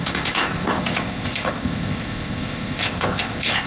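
Steel wrench clicking and scraping against the jam nuts and bracket of a pedal's cable adjuster as the nuts are tightened against each other. The light metallic clicks come in short clusters, with a pause of about a second near the middle.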